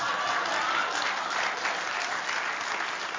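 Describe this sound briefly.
Theatre audience applauding and laughing.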